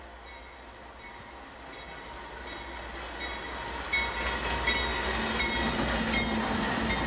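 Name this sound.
freight train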